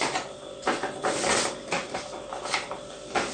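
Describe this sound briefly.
Sheet of paper being handled and folded into a paper airplane: irregular short rustles and crinkles as the paper is turned and the folds are pressed, with quieter gaps between.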